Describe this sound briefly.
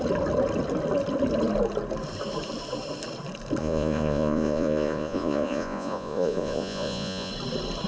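Scuba diver breathing on a regulator underwater, five slow breaths.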